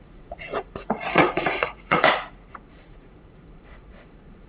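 Handling noise: a rigid divided-dish form rubbed and shifted on the work table, with a couple of sharp knocks a little after two seconds, then quiet.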